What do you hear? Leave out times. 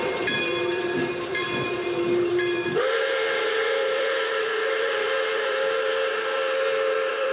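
Pere Marquette 1225, a 2-8-4 Berkshire steam locomotive, sounding its steam whistle for a grade crossing.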